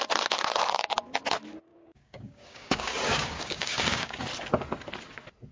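Water-bead balls popping and crackling under a slowly rolling car tyre, a dense run of sharp cracks lasting about two seconds. After a short gap, a watermelon cracks and squashes under the tyre for about two and a half seconds, with crunching and wet splatter.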